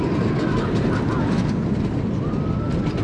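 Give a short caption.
Gerstlauer roller coaster train climbing its vertical lift hill: a steady mechanical rattle and rumble from the lift, with many sharp clicks running through it.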